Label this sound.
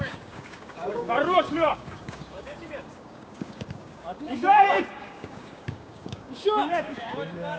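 whistle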